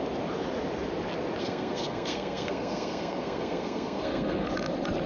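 Steady rush of flowing river water, with a few faint clicks about two seconds in and again near the end.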